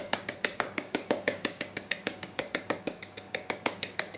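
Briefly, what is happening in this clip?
A small metal cocoa shaker being shaken and tapped rapidly over muffins to dust them with cocoa powder.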